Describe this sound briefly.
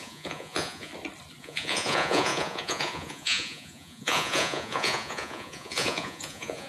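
Small glass bottles and vials clinking against one another and the plastic tub as gloved hands scrub them in soapy water.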